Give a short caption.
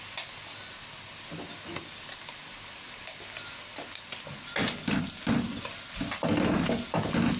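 Beef strips sizzling faintly in a nonstick wok.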